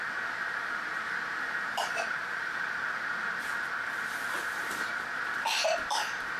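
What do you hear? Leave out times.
A toddler's short cough-like vocal noises.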